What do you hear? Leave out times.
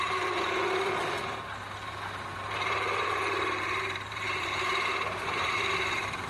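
Wood lathe running with a steady hum.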